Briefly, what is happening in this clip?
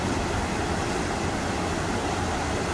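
Mountain stream rushing and splashing as it pours in small cascades over rock ledges into a pool: a loud, steady sound of falling water.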